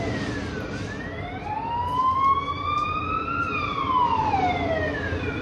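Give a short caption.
Emergency vehicle siren wailing.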